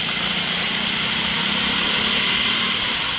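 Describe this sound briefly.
Go-kart engine running continuously under way around the track, heard from a camera mounted on the kart, with small dips in level now and then.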